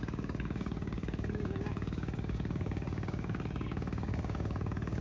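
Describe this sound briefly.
A small engine running loud and steady, an even rapid chugging that holds one speed throughout.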